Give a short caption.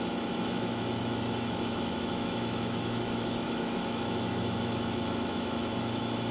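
Steady mechanical hum of running machinery.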